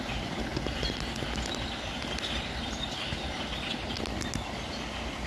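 A feeding flock of blackbirds calling: a faint, steady chatter with short, sharp chips scattered through, bunched about a second in and again near the end.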